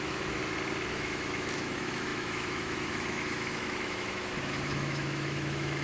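Engine idling steadily on a parked Kubota B2601 compact tractor rigged with a Cyclone Rake lawn vacuum. The hum stays even, and its low note becomes steadier and stronger about two-thirds of the way through.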